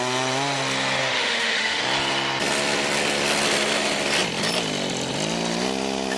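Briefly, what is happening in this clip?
Small go-kart engine revving up and easing off several times, its pitch rising and falling as the kart pulls away.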